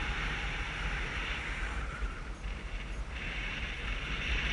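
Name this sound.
wind noise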